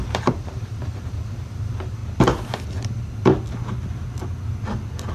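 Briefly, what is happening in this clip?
Soldering-iron tip tapping and scraping on the cracked plastic front fender of an ATV while welding the crack: about a dozen sharp, irregular clicks and light knocks, some in quick pairs, over a low steady hum.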